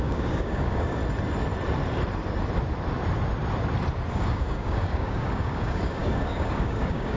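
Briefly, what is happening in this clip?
Steady rumble of a moving road vehicle, engine and road noise heavy in the low end.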